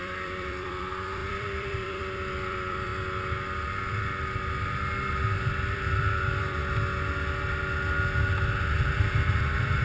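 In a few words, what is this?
snowmobile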